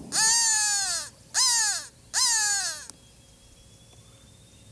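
Three loud crow caws, each falling in pitch, the first about a second long and the next two shorter.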